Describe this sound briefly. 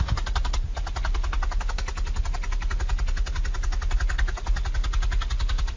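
Felting needle stabbing again and again through wool roving into a dense foam mat, heard as a rapid, regular stream of pokes in sped-up footage.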